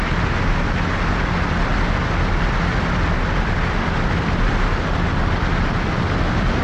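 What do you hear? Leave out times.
Cessna 182's six-cylinder piston engine and propeller droning steadily in flight: a constant low hum under a rush of air noise.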